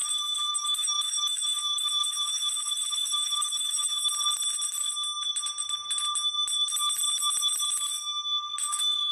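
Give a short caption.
Small metal handbell shaken continuously.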